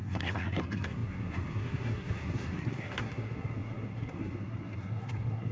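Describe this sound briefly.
Car engine and tyre noise heard from inside the car as it drives slowly, a steady low rumble with a few light clicks.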